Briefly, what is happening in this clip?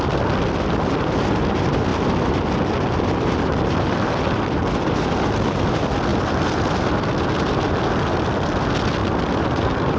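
Loud, steady rush of wind buffeting the microphone, with the noise of a vehicle driving beneath it.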